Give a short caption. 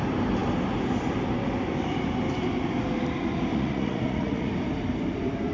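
Singapore Downtown Line MRT train running through a tunnel with a steady rumble, slowing as it enters a station, with a faint electric whine that falls gently in pitch.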